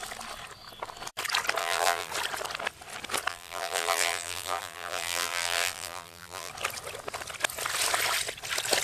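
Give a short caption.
Water sloshing and trickling in a plastic basin as a live spiny lobster is rinsed by hand.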